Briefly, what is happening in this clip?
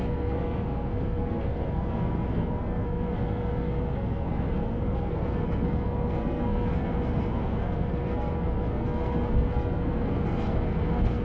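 Scania truck driving at a steady speed, heard from inside the cab: a constant engine drone and road rumble with a steady whine, and a few brief thumps.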